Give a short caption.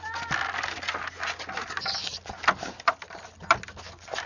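A dog sniffing right at the phone's microphone and nudging it with its nose, among clicks and knocks as the phone rubs against wooden fence boards.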